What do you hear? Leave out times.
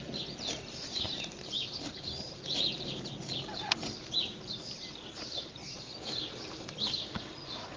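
Small birds chirping over and over, mixed with short, crisp tearing clicks of a cow cropping grass close by.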